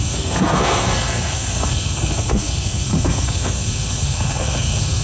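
A steady high buzzing of insects in the background, with a few short knocks and bumps as a puppy is handled into a plastic tub.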